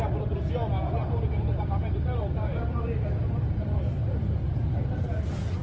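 Several indistinct voices talking at once over a steady low rumble.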